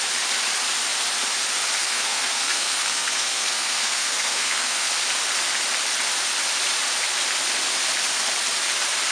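Thin waterfall spilling down rock ledges: falling water splashing in a steady hiss, with scattered drips pattering through it.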